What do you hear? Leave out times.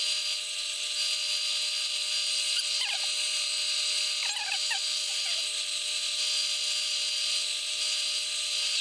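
Belt-and-disc sander running with a steady high-pitched whine while a small triangular mounting piece is sanded on the disc.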